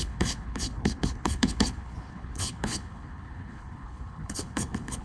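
Yellow wooden graphite pencil scratching on paper in quick short strokes, several a second for about two seconds, then a short group of strokes, a lull, and another group near the end.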